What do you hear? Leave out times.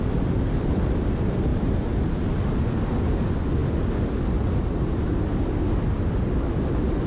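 Steady road noise from a moving car: tyre hiss on wet tarmac and wind rushing over the microphone.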